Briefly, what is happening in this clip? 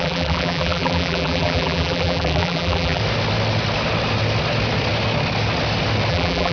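Supercharged 500-cubic-inch nitromethane-burning Top Fuel Hemi engine idling at the starting line, loud and steady, with no revving.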